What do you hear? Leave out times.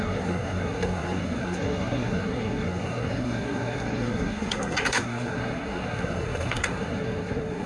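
Steady low rumble and hum of outdoor road traffic.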